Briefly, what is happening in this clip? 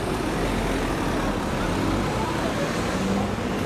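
Urban road traffic with an articulated Iveco city bus's engine running at low speed as it moves slowly forward among idling cars.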